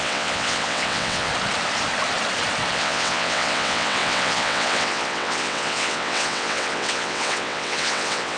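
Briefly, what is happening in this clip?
Floodwater rushing across a flooded street and lawn: a steady hiss of moving water.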